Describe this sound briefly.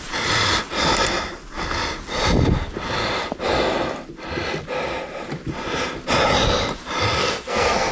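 A fat-bike rider's breathing over the noise of riding a snowy trail.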